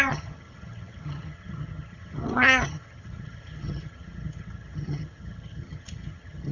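Orange-and-white domestic cat meowing twice, about two and a half seconds apart; each meow is short and arches up then down in pitch.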